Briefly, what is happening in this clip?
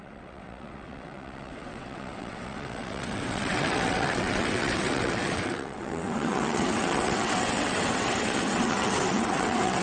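Electric trains running past close by. A Berlin S-Bahn train approaches and grows steadily louder.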